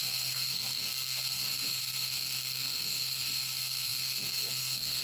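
Steady background hiss with a faint low hum, and a few faint soft rustles.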